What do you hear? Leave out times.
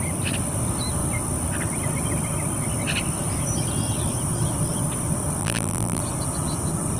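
Assorted wild bird chirps and short whistled calls over a steady, high-pitched insect drone.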